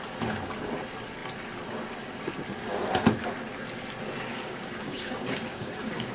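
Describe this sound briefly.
Kitchen sink sounds: a metal mesh strainer clinks against a stainless steel pot and colander as blanched cherry tomatoes are moved.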